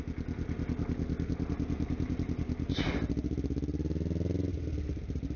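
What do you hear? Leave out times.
Kawasaki Ninja 250's parallel-twin engine pulling away from low revs, growing louder as it accelerates.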